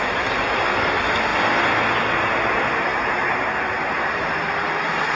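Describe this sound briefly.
Wind rushing over the microphone while riding a bicycle along a road, with road traffic.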